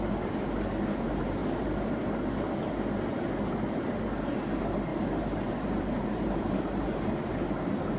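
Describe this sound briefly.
Steady rushing hum of aquarium pumps and filtration, with a low hum beneath and no distinct events.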